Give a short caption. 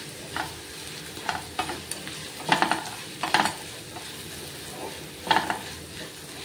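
Wooden spatula stirring and scraping dried prawns in a nonstick wok over a low sizzle.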